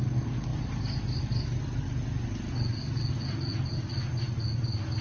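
Insects, crickets by their sound, chirping at night: a steady high trill with a repeated short chirp about four times a second, joining in about halfway through, over a steady low hum.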